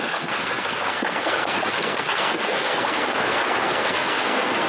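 Wind buffeting the microphone over the rush and splash of choppy sea water past a small boat: a steady noise with a few sharp crackles, swelling briefly about three and a half seconds in.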